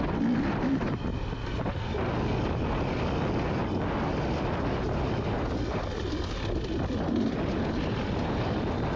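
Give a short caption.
Husqvarna dirt bike engine revving up and down under throttle as it is ridden.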